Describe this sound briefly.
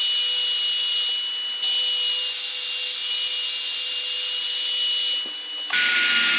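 Handheld trim router running at high speed and cutting into a wooden block, with a steady high-pitched whine over a hiss.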